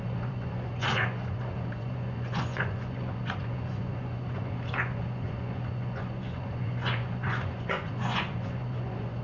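Exotic shorthair (flat-faced) cat making its own short, breathy noises while playing at dental floss: about a dozen brief bursts spaced irregularly, over a steady low hum.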